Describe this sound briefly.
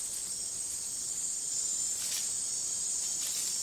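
Tropical forest insect chorus, a steady high-pitched buzzing that changes abruptly several times as the camera-trap clips cut.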